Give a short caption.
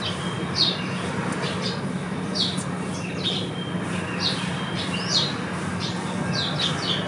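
Small birds chirping over and over in quick, short, high notes.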